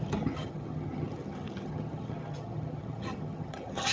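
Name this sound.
aerosol can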